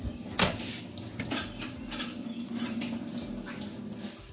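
Steel pots and dishes being handled, with a few sharp clinks and knocks over a soft watery sound.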